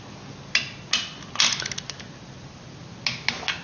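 Socket wrench on the jam nuts of an axle girdle's load bolts, being tightened to 20 foot-pounds: scattered sharp metal clicks, with a quick run of ratchet clicks about one and a half seconds in and three more clicks near the end.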